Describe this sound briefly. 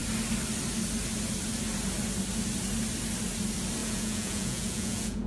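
Air spray gun hissing steadily as it sprays paint onto a car body, over a steady low hum.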